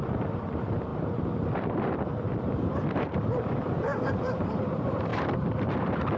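Wind buffeting the microphone as an e-bike rolls fast downhill, with a faint steady hum underneath.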